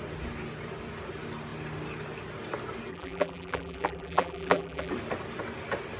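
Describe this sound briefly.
Wire whisk beating a liquid egg mixture in a bowl.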